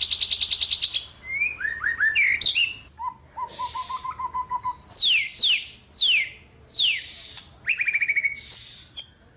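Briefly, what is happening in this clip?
Murai batu (shama) singing loud and full: a rapid, high rattling trill.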